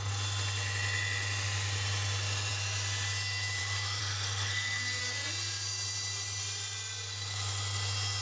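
Robert Sorby ProEdge belt sharpener running with a knife blade ground along its 600-grit Trizact belt: a steady motor hum under a loud, even grinding hiss. The hiss drops near the end.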